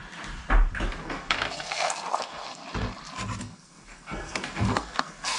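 Freshly boiled water poured from a metal camp pot into metal mugs, with repeated clinks and knocks of the metal cookware being handled.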